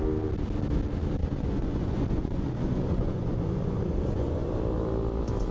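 Suzuki Raider 150 Fi's single-cylinder engine running steadily at riding speed, with wind rushing over the camera's microphone.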